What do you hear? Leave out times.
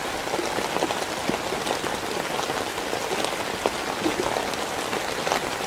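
Steady rain falling in a forest: an even hiss of rainfall with many single drops ticking sharply over it.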